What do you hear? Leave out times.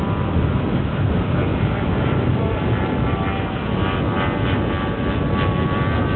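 Radio-controlled scale model aircraft engine buzzing in flight.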